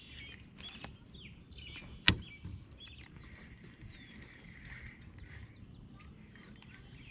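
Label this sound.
insects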